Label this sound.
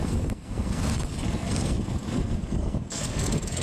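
go-kart engine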